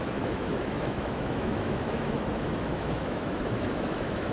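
Steady rush of river water running over rocks in a riffle.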